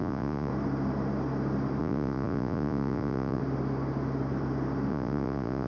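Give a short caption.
Van's RV-7A light aircraft's piston engine and propeller droning steadily in flight, heard from inside the cockpit, with a constant pitch and level throughout.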